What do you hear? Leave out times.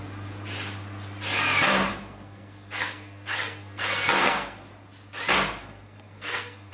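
Power drill run in about nine short bursts over a steady low hum.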